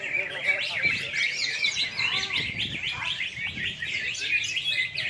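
Many caged greater green leafbirds (cucak hijau) singing at once: a dense, unbroken chorus of quick high-pitched chirps, whistles and warbles overlapping one another.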